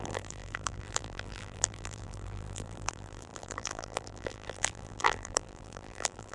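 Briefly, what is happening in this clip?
Sulphur-crested cockatoos cracking and crunching seed in their beaks as they feed from a tub of mixed seed: a scatter of sharp, irregular clicks and crackles.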